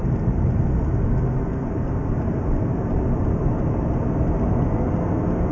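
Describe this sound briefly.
Mazda RX-8's rotary engine and road noise heard inside the cabin as a steady drone while the car is driven onto the motorway.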